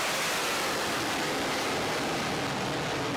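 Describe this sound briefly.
Loud jet engine roar from an F-35C fighter flying around the carrier, in two long stretches that each cut off suddenly. Between them is a quieter steady rushing with a faint high whine.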